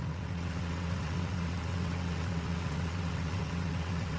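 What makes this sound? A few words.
engine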